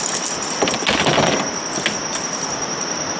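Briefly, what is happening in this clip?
Insects droning, one steady high-pitched tone throughout.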